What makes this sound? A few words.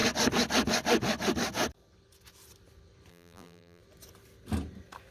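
hand saw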